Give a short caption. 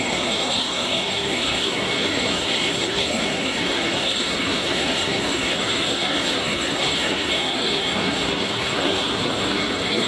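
MH-139A Grey Wolf helicopter, a military AW139 with twin Pratt & Whitney PT6C turboshaft engines, running on the ground with its rotors turning as it taxis. It makes a steady high turbine whine over a loud, even rush.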